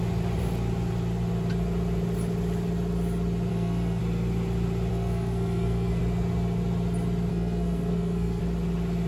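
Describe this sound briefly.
A sailboat's inboard engine running steadily under way, a constant hum that holds the same pitch throughout.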